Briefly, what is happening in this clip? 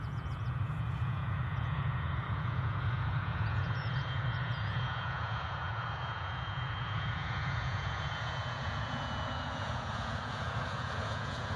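Airliner engines as the aircraft passes close by.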